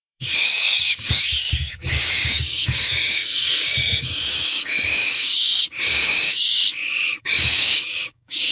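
Barn owlets making long, harsh hissing calls, one after another with short breaks, with low bumps underneath. These are the owlets' food-begging hisses while they jostle over a freshly delivered vole.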